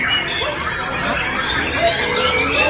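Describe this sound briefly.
Contest chorus of caged white-rumped shamas (murai batu) singing at once: many overlapping whistles, chirps and trills.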